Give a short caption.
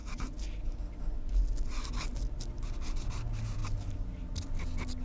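Graphite pencil scratching across paper in many short, irregular strokes while sketching straight construction lines, over a low steady hum.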